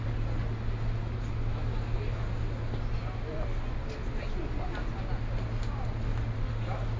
In the station platform, Zoom H4n + Soundman OKM II
台北市 (Taipei City), 中華民國, 15 January 2014, 08:41